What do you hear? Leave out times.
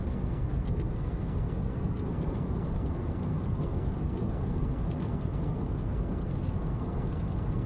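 Steady low rumble of a car driving, heard from inside the cabin: engine and tyre noise on the road.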